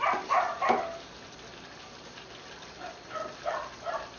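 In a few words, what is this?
stirring wok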